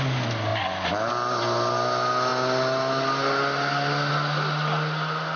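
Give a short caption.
Rally car engine at high revs passing the spectators.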